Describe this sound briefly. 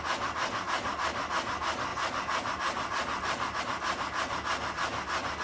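Sawmill saw cutting through timber: a steady, fast, even rasping rhythm of saw strokes.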